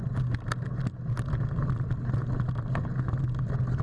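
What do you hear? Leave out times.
Mountain bike riding a dirt forest trail, heard as a steady, loud rumble of wind and rolling on the camera's microphone, with many scattered knocks and rattles as the bike goes over bumps.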